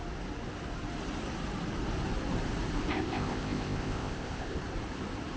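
Steady low outdoor rumble, slightly louder in the middle, with a brief faint voice about three seconds in.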